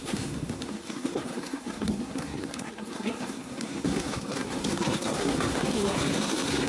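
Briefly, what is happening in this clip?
Steel hardtail mountain bike rolling over rock and gravel.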